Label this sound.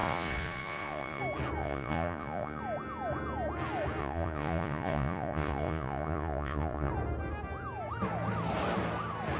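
police siren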